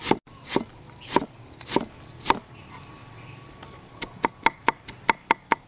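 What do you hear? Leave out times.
Cleaver chopping taro root on a round wooden chopping board.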